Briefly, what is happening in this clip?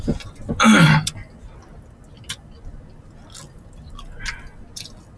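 People chewing food close to the microphone, with scattered wet mouth clicks and smacks.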